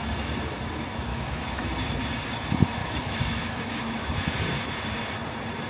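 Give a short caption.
A rail vehicle running, a steady high-pitched whine over a continuous low rumble.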